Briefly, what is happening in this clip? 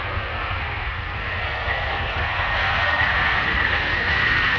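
Airbus A220-300 jet engines (Pratt & Whitney PW1500G geared turbofans) on the landing roll.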